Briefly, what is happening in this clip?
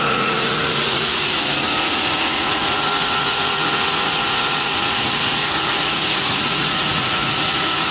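Bajaj Pulsar 200 NS single-cylinder engine running hard on track, its pitch rising and falling with gear changes and corners. Wind rushes over the onboard microphone.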